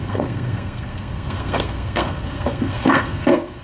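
Hard plastic parts of a chicken feeder clicking and knocking as the tube is worked onto its tray, a stiff fit that takes force, with two louder knocks near the end.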